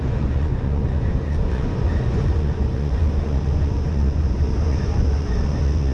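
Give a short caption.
Steady low rumble of a vehicle moving along a road, with wind buffeting the microphone and a faint steady hum above it.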